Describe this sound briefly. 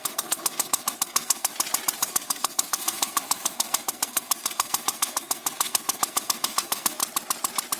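Standard Monarch walk-behind garden tractor's engine running for the first time. It fires in a steady, rapid, even rhythm of exhaust beats that does not change pace.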